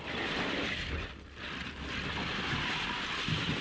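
A big bag of plastic Duplo bricks being tipped out onto a carpet, the bricks clattering and tumbling out in two long pours with a short break about a second in.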